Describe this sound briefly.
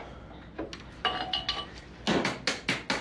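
Sharp metal taps from hand tools struck at a Farmall tractor's battery terminals.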